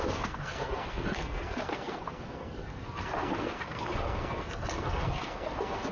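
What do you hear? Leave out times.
Outdoor river noise.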